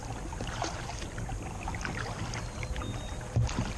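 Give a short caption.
Kayak paddling on a creek: the paddle dipping and water splashing and dripping in a loose irregular rhythm, over a low rumble.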